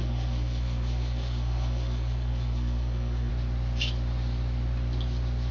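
Steady low hum and faint hiss of a room-camera audio recording in a quiet small room, with one brief faint click about three and a half seconds in.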